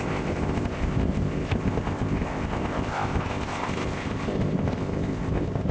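Wind buffeting the microphone: a loud, continuous, gusty rumble.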